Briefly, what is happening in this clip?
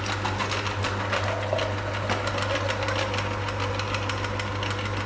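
Motor-driven stainless-steel meat grinder running steadily while red dragon fruit is fed in and ground through the plate: a constant low hum with a dense, rapid rattle over it.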